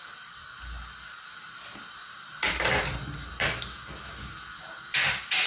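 Peeled potatoes being moved about by hand in a water-filled non-stick pot: a few short knocks and clatters, the two loudest near the end.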